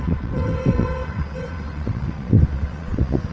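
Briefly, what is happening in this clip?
A car horn sounding.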